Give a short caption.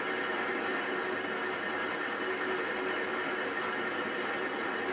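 Metal lathe running steadily, its motor and gear train whining while a cutting tool turns down a spinning metal shaft.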